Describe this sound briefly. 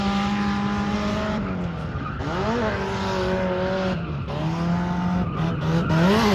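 Drift car on track: the engine revs rise and fall again and again as it slides, with tires squealing throughout.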